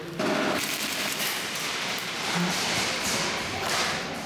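Airsoft gunfire: sharp cracks and snaps, some in quick runs, echoing in a large indoor hall. They start suddenly about half a second in, over a dense hiss.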